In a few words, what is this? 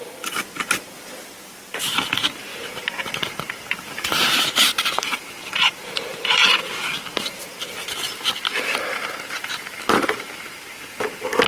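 model train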